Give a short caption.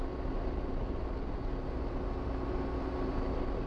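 Motorcycle riding along a sand beach: a steady engine hum under a constant rush of wind noise, with no change in pace.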